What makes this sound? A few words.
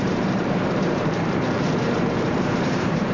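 boat engine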